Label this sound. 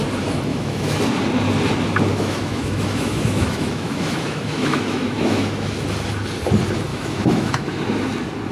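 room ambience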